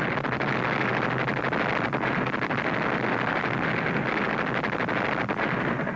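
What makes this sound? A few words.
aircraft gunfire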